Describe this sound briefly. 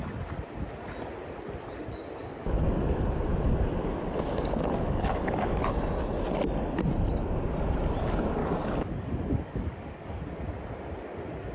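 Steady rush of a mountain stream's flowing water.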